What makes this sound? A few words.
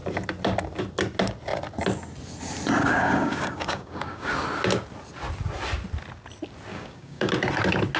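tool handling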